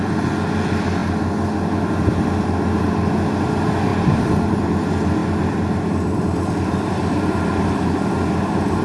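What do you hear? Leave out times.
Diesel engines of two large tracked excavators running steadily under load during a pipe lift, a constant drone with a steady tone.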